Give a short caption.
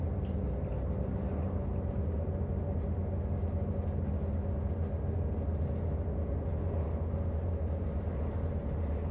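Onboard a Scania N230UD OmniCity bus: its Scania DC09 five-cylinder diesel runs at a steady pitch under way.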